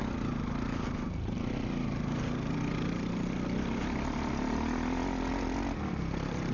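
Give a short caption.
Motorcycle engine running under load on a loose dirt track, its pitch rising and falling with the throttle, over a steady rush of wind noise on the helmet microphone.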